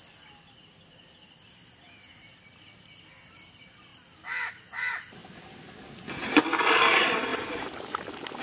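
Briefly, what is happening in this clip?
Chicken curry bubbling in a pot over an open fire.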